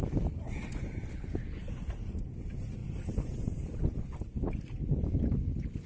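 Wind rumbling on the microphone, with irregular knocks of choppy water slapping against an aluminium boat's hull.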